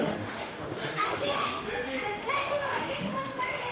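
Children and adults chattering over one another in a large, echoing hall, with children's voices prominent.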